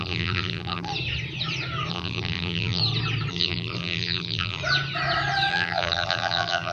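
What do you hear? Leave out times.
Chickens clucking and cheeping continuously in their coops, a dense chatter of short high calls.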